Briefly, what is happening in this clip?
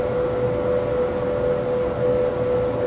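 A steady, unchanging whine, like equipment running in the room, with a fainter higher tone above it.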